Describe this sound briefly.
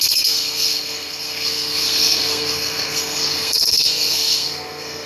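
A group of caged peach-faced lovebirds chattering with continuous high chirping. Four short, much louder shrill calls stand out from the chatter. A steady low hum runs underneath.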